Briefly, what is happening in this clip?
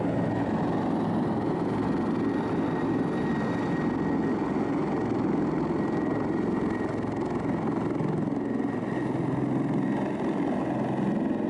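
Helicopter overhead, its rotor and engine giving a steady noise.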